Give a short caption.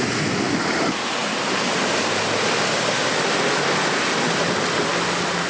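Muddy water splashing and surging as a 2020 Land Rover Defender P300 wades through a flooded ditch, its inline four-cylinder petrol engine running underneath.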